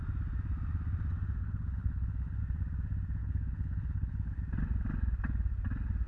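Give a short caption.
ATV engine running steadily under way, heard close up from the rider's own machine, with a few sharp knocks and rattles scattered through it.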